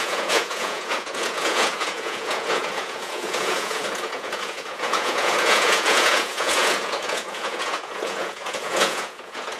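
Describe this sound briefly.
Rustling and crinkling of feed sacks as someone digs into them and scoops out horse feed, in a run of irregular strokes.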